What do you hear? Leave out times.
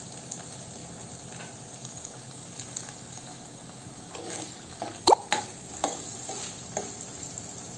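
Paneer cubes frying in hot oil in a non-stick kadhai, a steady sizzle. A few sharp knocks and scrapes come as the cubes and a steel spoon hit the pan.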